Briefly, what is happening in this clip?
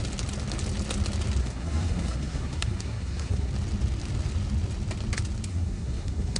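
Inside a moving car: a steady, low engine and road rumble, with scattered sharp ticks throughout.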